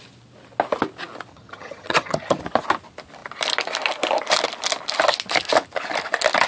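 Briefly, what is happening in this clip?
Foil trading-card packs and their cardboard hobby box being handled: quick irregular crinkles, rustles and clicks as the packs are pulled from the box and stacked.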